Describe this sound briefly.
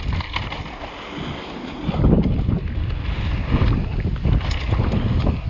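Wind rushing over a GoPro's microphone and mountain-bike tyres rolling over dirt and gravel on a fast downhill run. The Canyon Torque rattles and clicks over bumps.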